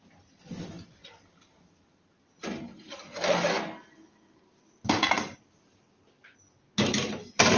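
Round aluminium baking tray scraping and clattering as it is pulled out of the oven and set down on the gas stove, in six short bursts of noise, the last two the loudest.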